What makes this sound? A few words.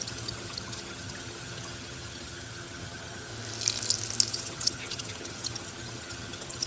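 deep frying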